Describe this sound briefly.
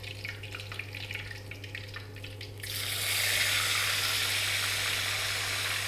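Small fish frying in hot oil in a wok, crackling, with a metal spatula scraping and stirring.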